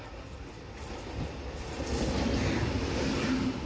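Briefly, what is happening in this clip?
A passing train on the next track.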